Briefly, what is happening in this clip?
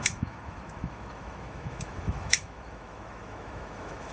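Hands lighting a small copper spirit burner with a match: a few light clicks and soft taps.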